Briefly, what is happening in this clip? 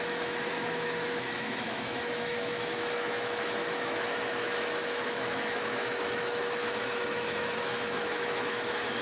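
Canister vacuum cleaner with a powered floor head running steadily over carpet: a constant whine over rushing air.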